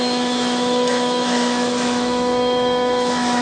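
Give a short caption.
Electric masala grinding machine running steadily at full speed, a loud even hum and whine from its motor, as dry roasted masala ingredients are fed into its steel hopper for grinding.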